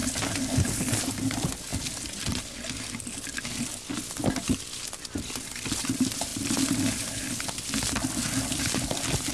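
Dry reed and brush stems rustling, crackling and snapping against the camcorder as it is pushed through dense growth, with many irregular sharp clicks over a steady hiss.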